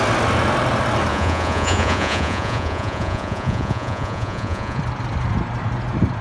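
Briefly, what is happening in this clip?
1969 Alfa Romeo Giulia Super 1.6's twin-cam four-cylinder engine idling steadily, with a couple of brief rises in revs. A few sharp clicks come on top.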